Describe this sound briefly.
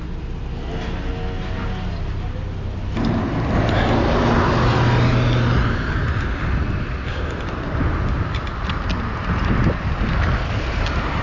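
Wind noise on the microphone of a moving bicycle.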